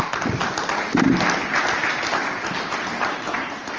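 Audience applauding, a dense round of clapping in a hall. About a second in there is a brief louder sound close to the microphone.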